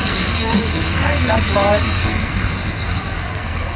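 Children's voices calling out in the first two seconds, over a steady low engine rumble.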